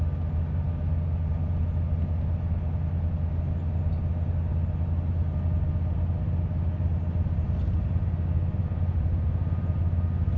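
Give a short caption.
Wright Solar single-deck bus on a Scania chassis running steadily at cruising speed, heard from inside the passenger saloon: a constant deep drone of the diesel engine and drivetrain with a faint whine over road and tyre noise.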